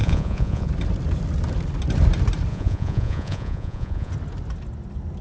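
Vehicle driving: a steady low rumble with scattered knocks and rattles, easing slightly toward the end.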